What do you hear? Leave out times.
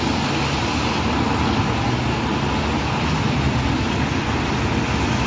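MAN fire engine's diesel engine idling steadily, blue lights on, ready to turn out.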